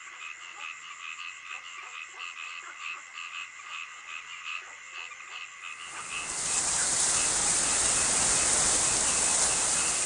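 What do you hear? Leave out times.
A night-time chorus of calling animals.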